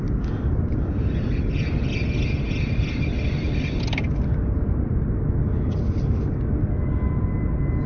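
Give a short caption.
Steady low wind rumble on the camera's microphone, with scattered light clicks and knocks from handling the rod and reel.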